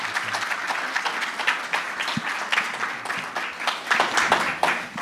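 Small audience applauding, many hands clapping together, fading out near the end.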